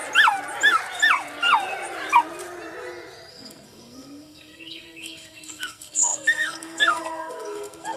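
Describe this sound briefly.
Wolf pups howling together: a quick string of short, high howls that each fall in pitch.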